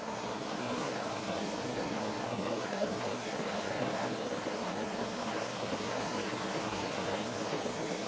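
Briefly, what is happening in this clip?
Sea surf: small waves breaking and washing up a sandy beach in a steady wash.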